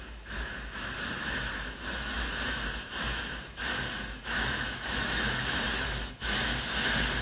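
Hot air balloon's propane burner firing into the envelope, a steady loud rush broken by a few brief dips.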